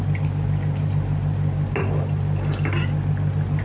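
A steady low hum, with a single sharp metallic clink of a steel ladle against a stainless steel pot about two seconds in, followed by a few faint small knocks.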